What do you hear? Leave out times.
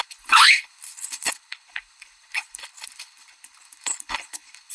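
A cloth wiping a laptop LCD panel, with faint rubbing and light ticks.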